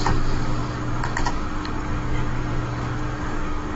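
A couple of faint, quick clicks at the computer about a second in, over a steady low electrical hum.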